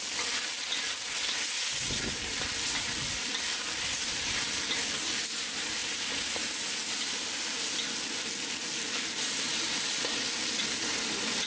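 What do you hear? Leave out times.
Marinated chicken and its sauce sizzling in a very hot seasoned wok, stirred and scraped with a metal wok ladle: a steady frying hiss.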